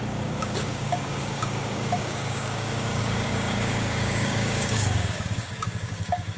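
Small motorbike engine, a step-through scooter type, running steadily as the bike creeps forward, with a brief rev about four and a half seconds in, then settling to an uneven, pulsing idle.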